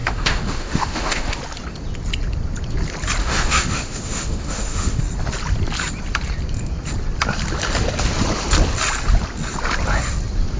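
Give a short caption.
Wind rumbling on the microphone, with scattered clicks and rustles throughout.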